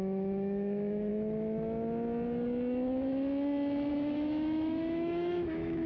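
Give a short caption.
MV Agusta racing motorcycle engine running hard on a circuit lap, heard from an onboard camera.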